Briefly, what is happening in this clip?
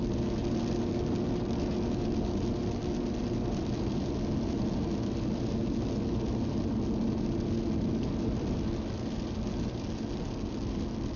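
Cabin noise of a Mazda RX-8 driving on a rain-soaked road: a low, steady rumble of tyres and rain.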